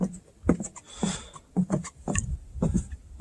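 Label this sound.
footsteps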